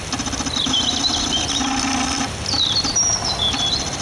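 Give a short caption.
Small birds calling, short chirps and gliding notes heard several times, over a faint steady low hum.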